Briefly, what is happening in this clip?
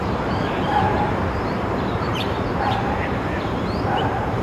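Outdoor ambience: a steady rushing noise with small birds chirping briefly many times over it.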